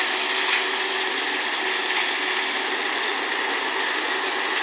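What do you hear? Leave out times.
Galotrax 300 tracked forestry mulcher running under load as its rotor grinds brush and branches, a loud, steady mechanical whir.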